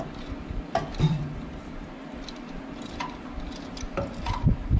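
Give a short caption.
Socket ratchet clicking as a long extension turns out an exhaust manifold bolt, with scattered sharp metal clicks and knocks from the tool.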